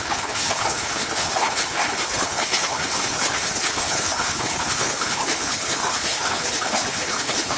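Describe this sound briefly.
Russell steam traction engine running: a steady hiss of steam and the rhythmic working of the engine.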